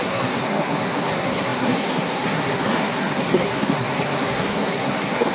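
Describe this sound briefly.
Low, steady background hiss with a faint electrical hum and a thin high whine, broken by a few faint clicks: open-microphone noise on an online call with nobody speaking.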